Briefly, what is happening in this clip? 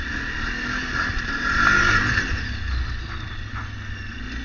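Can-Am Outlander L 450 ATV's single-cylinder engine running under throttle while riding through snow, its revs rising and falling several times.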